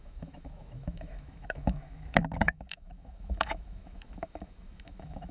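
Splashing and knocking as a chain pickerel is scooped into a landing net beside a kayak: scattered short clicks and splashes, with a quick cluster of the loudest ones just before the middle and another about a second later.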